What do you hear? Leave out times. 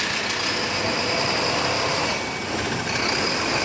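Truck-mounted hydraulic crane working off the truck's running engine while it moves a large heavy drum: a loud, steady mechanical noise with a high whine that comes and goes and a few sharp clicks.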